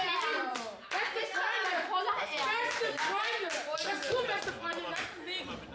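Rhythmic hand clapping, about two to three claps a second, with several young people's voices calling out over it; the clapping dies away shortly before the end.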